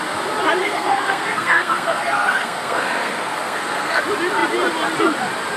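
Small waterfall pouring steadily over a rock ledge into a pool, with people's voices shouting and talking over the rush of water.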